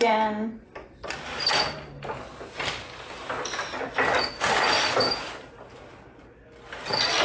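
Wooden floor loom in use: a boat shuttle sliding through the open shed and wooden knocks of the beater and shafts, in several short bursts.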